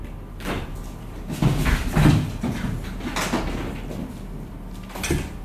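Cats running about during zoomies: a string of thumps and scrabbles on the tiled floor, heaviest about one and a half to two and a half seconds in, with another knock near the end.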